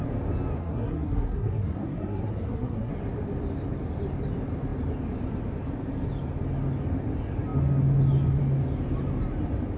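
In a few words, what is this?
engine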